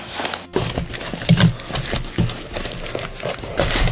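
Cardboard box being torn open by hand: flaps and packing tape tearing and crinkling in irregular rustles, with a louder rip about one and a half seconds in.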